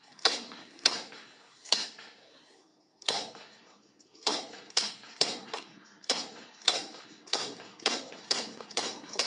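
BB pistol fired again and again, about eighteen sharp shots. The first few are spaced out, then there is a short pause, and from about four and a half seconds in a quick, even string follows at roughly two to three shots a second.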